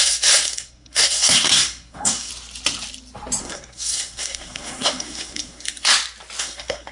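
Rummaging through a container of small hobby parts: plastic bags crinkling and small hardware rattling in irregular bursts, loudest near the start, about one and a half seconds in, and again about six seconds in.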